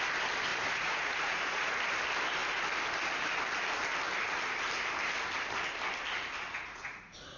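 Church congregation applauding, dying away about seven seconds in.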